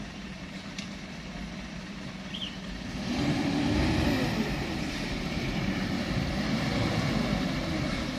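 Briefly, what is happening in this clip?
Hino Euro 4 dump truck's diesel engine running at low speed as the truck crawls over a rutted dirt road.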